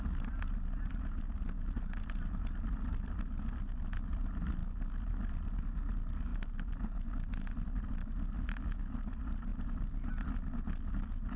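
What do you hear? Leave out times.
Steady wind rumble on the microphone of a camera mounted on a road bicycle moving at speed, mixed with the road noise of the tyres rolling on asphalt.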